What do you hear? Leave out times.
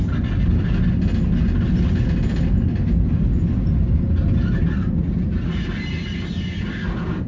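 Tatra T4D tram running, heard from inside the passenger compartment: a steady low rumble and hum of the wheels on the rails and the car.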